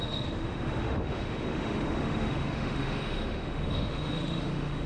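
Busy street traffic: car and motorbike engines running in a steady low hum, with a short high squeal near the start and again about four seconds in.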